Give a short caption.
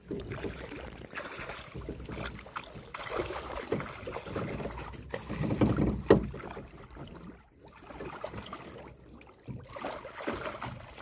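Water splashing and dripping as a wet hooped fyke-net trap is hauled up out of the water and pulled over the side of a small boat, with irregular rustling and knocks from the net and hoops.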